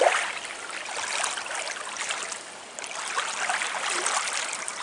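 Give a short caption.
Small waves lapping on a gravel lakeshore.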